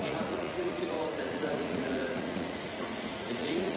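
E2 series Shinkansen train starting to move off from the platform, its running noise heard under platform announcements and voices.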